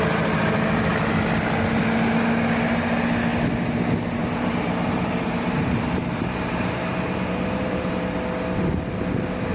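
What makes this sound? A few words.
tractor engine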